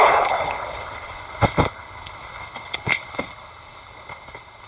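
Echo of a shot from a Chiappa M6 X-Caliber survival rifle, fired with its .38 Special/.357 Magnum adapter sleeve, dying away over about a second. Then a few light clicks, the sharpest about three seconds in.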